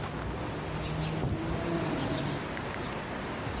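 A car door shut once with a solid thud about one and a half seconds in, over steady outdoor background noise.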